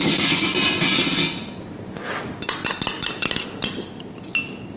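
A metal spoon scraping mustard out of a small glass cup, then a quick run of sharp clinks as the spoon taps against the glass.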